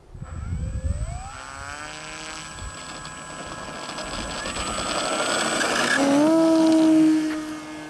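Engine and propeller of a scale RC Yak 54 model aeroplane throttling up in rising steps for a takeoff run. Its pitch jumps and it is loudest about six seconds in as the plane lifts off, then it fades as the plane climbs away.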